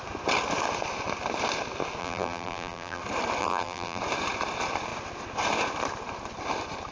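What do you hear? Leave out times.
Footsteps through forest undergrowth: ferns and brush swishing past, dead leaves and twigs crackling and snapping underfoot in irregular steps.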